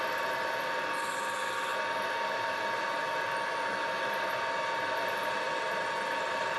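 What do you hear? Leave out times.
Milling machine spindle running through its gearbox, a steady gear whine with several tones, as a drill bit in the spindle chuck bores horizontally into a casting.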